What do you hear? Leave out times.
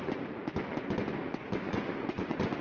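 A 50-shot fireworks cake firing nonstop, its shots and hard-hitting aerial breaks coming thick and fast.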